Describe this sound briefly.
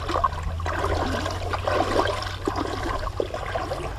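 Shallow river water splashing and sloshing in irregular bursts, with small knocks among them.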